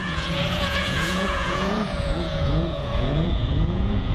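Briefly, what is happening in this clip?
BMW turbo-diesel engine under hard throttle during a drift.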